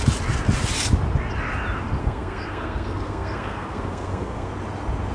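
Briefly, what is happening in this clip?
Stiff bristles of a wall-mounted scratching brush rasping against a muskox's head and thick coat as it rubs, in irregular scratchy strokes with dull low thumps.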